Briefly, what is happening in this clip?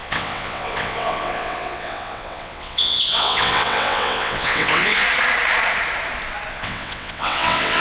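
Live basketball game sounds in a sports hall: a basketball bouncing on the hardwood floor, short high squeaks of sneakers, and players' voices calling out, with the sound echoing in the hall.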